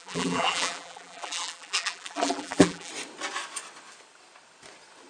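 Handling noise from a ruler and hands on a wooden subwoofer enclosure: scraping and small ticks, with one sharp knock about two and a half seconds in.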